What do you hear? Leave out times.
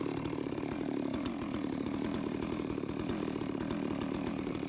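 Stihl MS 651 two-stroke chainsaw felling a large tree: the engine revs up and down repeatedly.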